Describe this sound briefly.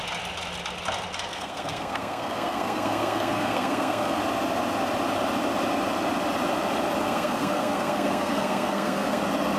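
Heavy diesel dump truck running slowly with its box raised while gravel pours from the tailgate in a tail spread: a steady low engine note with a hiss of sliding stone.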